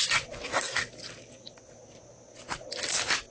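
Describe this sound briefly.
Glossy slime being squeezed, pressed and stretched by hand in a glass dish, giving sharp sticky clicks and pops in quick clusters, with a few short pauses.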